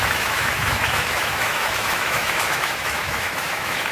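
Audience applauding, a dense and steady clapping that eases slightly near the end.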